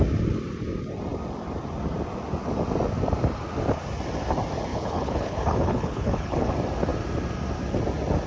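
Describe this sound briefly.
Motor scooter riding along a road: engine hum under wind noise on the microphone.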